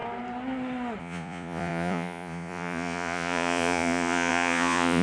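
Rally car engine revving hard, its pitch climbing and dropping again and again with throttle bursts and gear changes, while the tyres squeal as it slides through a bend. It grows louder as the car comes closer.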